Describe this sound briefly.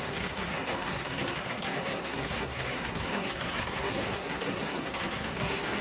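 Heavy rain drumming on an acrylic awning and splashing on a wet street: a dense, steady patter of countless drop hits.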